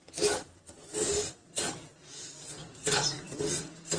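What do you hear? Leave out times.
Wooden spatula scraping and stirring semolina as it roasts in ghee in a nonstick kadhai.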